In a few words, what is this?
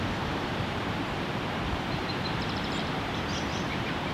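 birds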